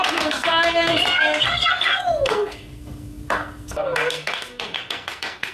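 A small group cheering and shouting while clapping their hands. After a short lull midway, a quick run of handclaps follows.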